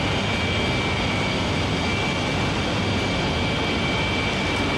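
Gypsum board PVC laminating machine running: a loud, even mechanical noise from its gear motors and roller conveyor, with a thin high whine on top.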